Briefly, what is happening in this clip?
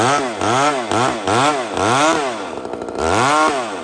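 Large chainsaw with a 4-foot bar cutting a bore into an 8x8 timber.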